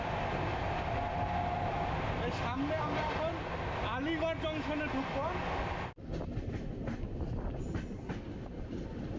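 Rajdhani Express coach running at speed, the steady noise of wheels on the track heard from inside at the window. About five and a half seconds in it cuts off suddenly and gives way to a rougher running noise broken by many short knocks and gusts.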